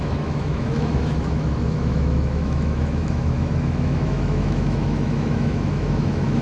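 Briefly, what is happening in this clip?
Scania DC9-17 five-cylinder diesel of a 2007 Scania CN270UB city bus running steadily as the bus drives, heard from inside the passenger cabin.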